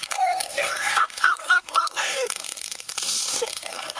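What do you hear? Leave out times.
Ground fountain firework crackling and hissing.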